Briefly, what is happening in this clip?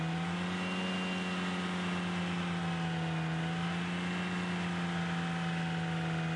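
Ford Fiesta's petrol engine held at full throttle in fourth gear, revving close to the red line as it spins the wheel-less front brake disc.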